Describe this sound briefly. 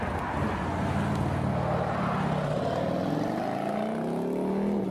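A car engine running.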